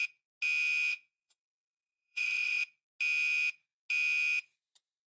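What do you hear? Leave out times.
Gentex Commander 3 fire alarm horn sounding the temporal-3 evacuation pattern: groups of three loud, high-pitched blasts with a pause after each group, switched by a relay simulating the Gentex sync protocol, with faint relay clicks.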